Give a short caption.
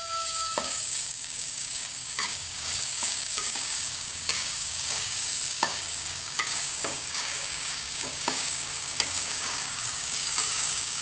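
Green mussels, chillies and tomato sizzling in oyster sauce in an aluminium wok, with the metal spatula scraping and clicking against the pan as the food is stirred.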